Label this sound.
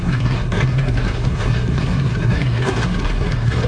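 car engine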